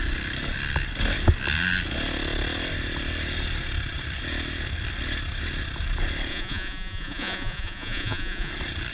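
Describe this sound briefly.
Dirt bike engine running hard around a motocross track, its revs rising and falling with the throttle, heard from a camera mounted on the bike or rider.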